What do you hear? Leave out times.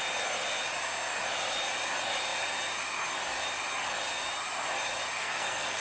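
A few light clicks.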